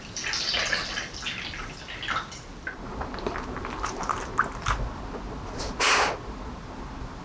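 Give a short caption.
Dry split peas poured into a glass measuring cup, a short ringing clatter.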